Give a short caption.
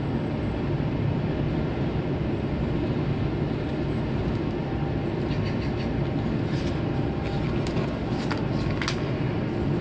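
Steady low background rumble.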